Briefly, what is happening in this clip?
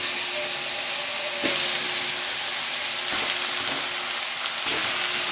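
Chopped onions sizzling in hot oil in an aluminium pot, the sizzle swelling several times as raw pork pieces are dropped in by hand to sauté.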